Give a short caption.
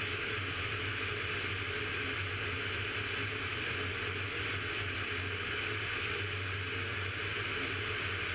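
Van's RV-9A light aircraft's piston engine and propeller droning steadily in flight, a constant low hum under a steady hiss of rushing air, unchanging throughout.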